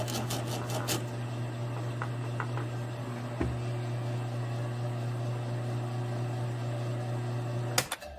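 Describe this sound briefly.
Drill press motor running steadily while a twist drill bores into a brass rod.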